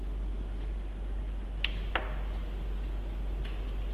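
Two light, sharp clicks about a third of a second apart a little before halfway, and a fainter one near the end, over a steady low hum.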